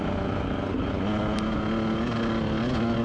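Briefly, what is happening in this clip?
Dirt bike engine heard from the rider's on-board camera, revving up and down over and over as the bike accelerates and eases off along the motocross track.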